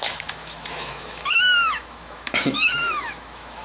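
A young kitten meowing twice, about a second apart. Each meow is a high call that rises and then falls.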